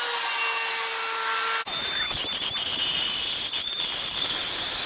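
Dremel rotary tool with a roto-zip style cutting bit running at speed with a steady high whine, then biting into a high-molecular-weight plastic sheet about two seconds in, the sound turning rougher and grinding while it cuts.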